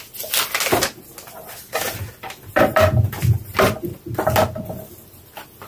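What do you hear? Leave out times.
Household objects being handled: irregular light knocks, clicks and rustles.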